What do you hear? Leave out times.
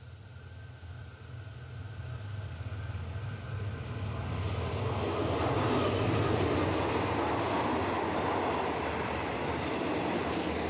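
Diesel-hauled passenger train of stainless-steel coaches running through a station at speed without stopping. A low hum builds as it approaches.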